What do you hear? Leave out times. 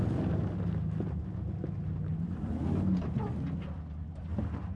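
Lifted Jeep Comanche rock crawler's engine running at low revs and revving up and down as it climbs over rock ledges.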